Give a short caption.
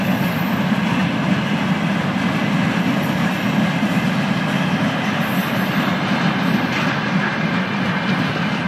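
Freight train of loaded flatcars and tank cars rolling past, its wheels running steadily over the rails in an even, unbroken rumble.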